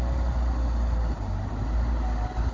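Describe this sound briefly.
Diesel engines of a Hyundai Robex 130W wheeled excavator and a farm tractor running with a steady deep drone while the excavator digs and swings loads of earth. A few sharp knocks come now and then.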